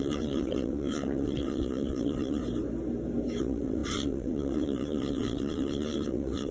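Paintbrush mixing acrylic paint on a plastic palette plate: faint, short scratchy strokes, a few seconds apart, over a steady low hum.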